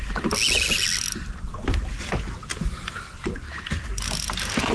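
Small open boat at sea: water slapping the hull under a low rumble, with scattered knocks and clicks from handling the tackle, and two short spells of hiss, about half a second in and near the end.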